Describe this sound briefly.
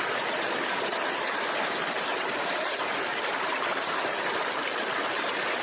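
Shallow stream spilling over a small rock ledge: a steady rush and splash of running water, bright, with little low rumble.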